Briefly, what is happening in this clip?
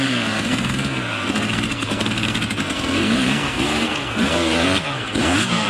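Dirt bike engine under way, its pitch rising and falling again and again as the throttle is opened and closed.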